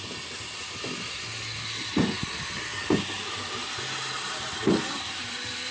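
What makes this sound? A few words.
ambience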